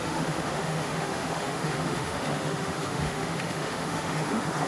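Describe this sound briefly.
Shallow rocky mountain creek flowing: a steady rush and babble of water.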